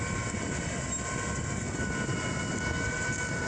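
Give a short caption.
Large farm tractor running under load as it pulls an 8-row Paratill deep-tillage plow through the ground, heard from outside as a wide hiss with steady whining tones.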